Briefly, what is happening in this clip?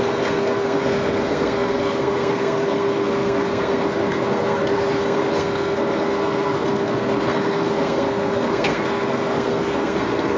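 A4 paper rotary cutting machine running steadily, a constant mechanical hum with one held mid-pitched tone as its belts and rollers carry the paper through.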